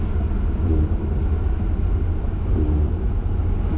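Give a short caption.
Caterpillar D7 bulldozer's diesel engine running with a steady low rumble, heard from inside the cab.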